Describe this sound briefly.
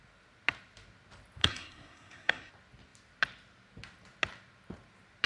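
Palms slapping a hardwood gym floor during a handstand walk.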